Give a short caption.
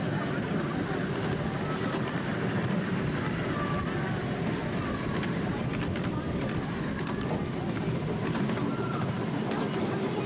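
Miniature steam train under way, heard from a passenger car behind a Flying Scotsman 4472 replica locomotive: a steady rumble of the small wheels on the track with scattered clicks.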